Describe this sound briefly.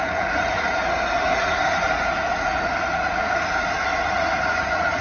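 LNER A4 class steam locomotive 60007 standing in steam, with a steady, even hiss of escaping steam and no exhaust beats.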